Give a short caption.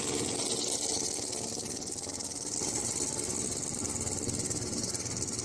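A motor vehicle's engine running.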